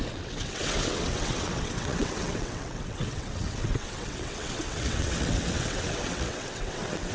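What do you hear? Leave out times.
Surf washing and foaming over rocks, with wind buffeting the microphone as a low rumble.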